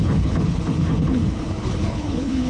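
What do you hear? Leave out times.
Osaka Monorail 2000 series straddle-type monorail running: a steady low rumble of its rubber tyres on the concrete guideway, with the traction motor drive's whine wandering up and down in pitch and a few short knocks.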